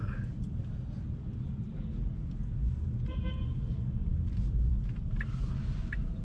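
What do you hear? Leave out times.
Low, steady rumble of city traffic heard from inside a car's cabin.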